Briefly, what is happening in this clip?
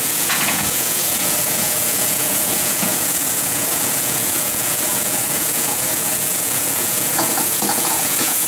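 Greens stir-frying in hot oil in a carbon-steel wok over a high gas flame: a steady loud sizzle, with the metal ladle scraping and clacking against the wok as it tosses them.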